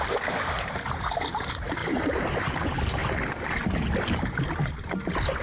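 A hooked striped bass thrashing at the surface beside a kayak, loud irregular splashing as it is fought to the net.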